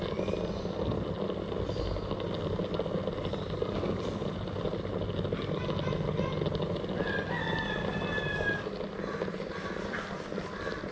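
Electric steam vaporizer running with its water heated to steam: a steady low hum that drops a little about eight and a half seconds in. Birds call in the background, one longer call about seven and a half seconds in.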